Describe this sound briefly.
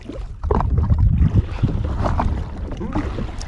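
Wind buffeting the camera microphone in uneven low gusts, with waves lapping and slapping against the hull of a drifting jetski.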